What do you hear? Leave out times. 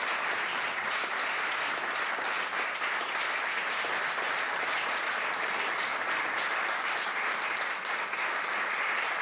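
A roomful of people applauding, many hands clapping at once in a steady, unbroken round of applause.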